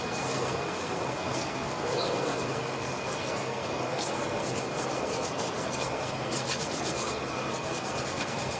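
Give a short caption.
A steady low machine hum with a thin high whine, under irregular rubbing and scraping from hand work on the roof surface.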